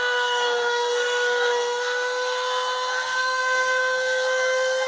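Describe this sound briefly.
Makita router on a homemade CNC machine, spinning at high speed and milling a letter out of a wooden board. It gives a steady high-pitched whine with a cutting hiss, and the pitch wavers slightly as the bit takes load along the cut.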